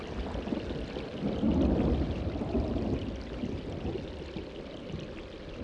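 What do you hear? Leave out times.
Steady rain with two low rumbles of thunder.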